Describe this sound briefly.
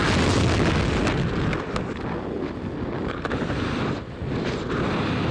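Freefall wind rushing over the skydiver's camera microphone, a loud, even roar with a few sharp buffets.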